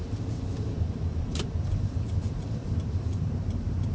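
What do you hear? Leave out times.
Car engine and tyre noise heard from inside the cabin.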